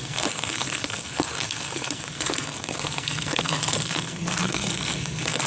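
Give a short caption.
Packed dry sand and mud crumbling by hand and pouring into foamy water in a plastic basin.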